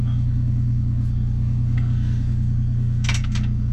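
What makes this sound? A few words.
fish scaling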